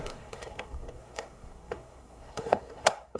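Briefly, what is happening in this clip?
Hard plastic hoverboard shell being pressed and snapped together by hand.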